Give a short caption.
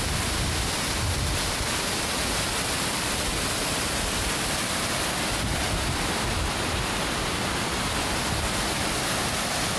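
Steady rushing of Bridal Veil Falls, a broad waterfall cascading over a rock face, together with the fast creek below it tumbling over rocks and logs.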